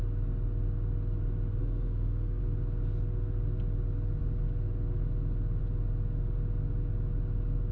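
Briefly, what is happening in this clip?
CAT loader's diesel engine running at a steady speed: a constant low drone with a steady higher hum above it.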